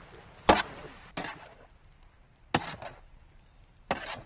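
Long-handled stirring ladle knocking and scraping against a large iron kadai full of chicken gizzard fry, five sharp strokes at about one to one and a half second intervals.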